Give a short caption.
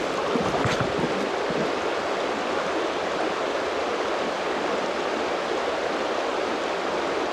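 Steady rushing of a river's current running through a shallow run.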